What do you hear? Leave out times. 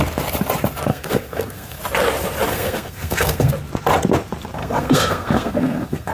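Cats scuffling over a small cardboard box on carpet, knocking and batting it about: irregular light taps and thumps of the box, with paws scrabbling.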